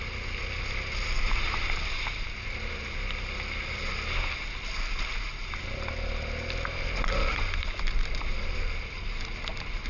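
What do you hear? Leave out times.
BMW GS parallel-twin motorcycle ridden along a wet gravel track, picked up by a helmet-mounted camera as a steady low rumble of engine and wind with tyre noise. One sharp knock comes late on.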